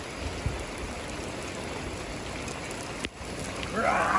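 Steady rain falling on a swimming pool and wet concrete deck, an even hiss. About four seconds in, a short louder burst rises over the rain.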